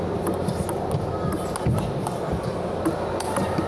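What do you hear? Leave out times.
Table tennis rally: sharp, irregular clicks of the ball striking the rackets and bouncing on the table.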